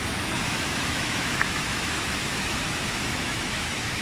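Rushing water of a rocky mountain stream spilling over a small cascade between boulders, a steady, even rush, with a single light click about one and a half seconds in.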